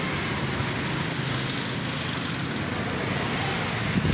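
Steady street traffic noise: a continuous even rumble and hiss of passing road vehicles with a faint low engine hum, without distinct events.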